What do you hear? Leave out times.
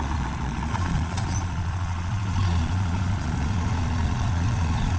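Diesel engine of earthmoving machinery (a mini bulldozer or a dump truck) running steadily at a low, even pitch, with a few faint clicks here and there.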